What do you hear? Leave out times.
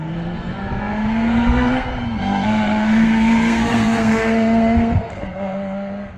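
Rally car engine accelerating hard as the car approaches and passes close by, its pitch climbing.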